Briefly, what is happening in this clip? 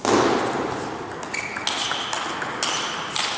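Table tennis rally.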